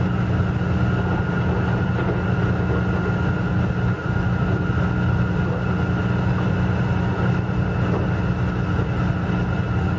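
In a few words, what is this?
drilling rig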